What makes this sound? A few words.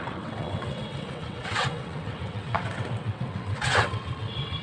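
shovel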